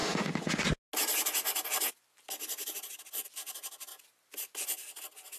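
Pen scratching on paper on a clipboard in short strokes with brief pauses, as a form is filled in by hand. It is preceded by a louder stretch of room noise that cuts off abruptly about half a second in.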